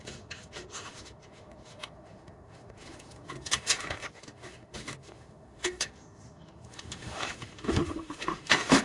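Metal street-lantern housing being handled and its hinged cover swung shut: a run of metallic clicks, knocks and scrapes, with louder clattering about halfway through and again near the end.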